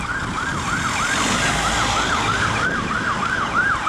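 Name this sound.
ambulance siren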